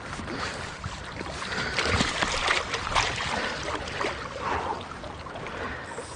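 Moving creek water splashing and swirling around a landing net as a hooked brown trout is brought in and netted, with louder splashes about one and a half to three seconds in.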